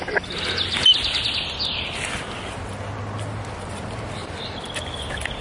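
Birdsong over faint outdoor background noise: a fast trill of chirps about half a second in, then a falling whistle. Two light clicks come right at the start.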